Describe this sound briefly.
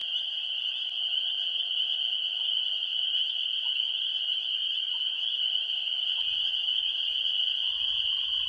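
Deafening chorus of a great many frogs calling at once, merging into a steady high-pitched drone that never lets up, with a weaker, lower layer of calls beneath it.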